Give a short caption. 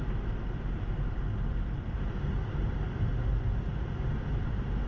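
Car driving, heard from inside the cabin: a steady low rumble of engine and tyres on a snow-packed road.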